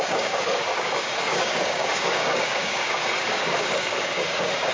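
Passenger train coaches rolling past close by: a steady rumble and rattle of steel wheels on the rails.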